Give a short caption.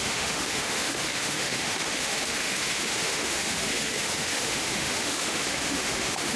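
Heavy rain falling on a flooded street, a steady hiss.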